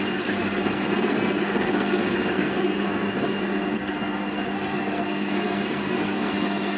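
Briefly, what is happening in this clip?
Small electric power tool motor running steadily in two long runs.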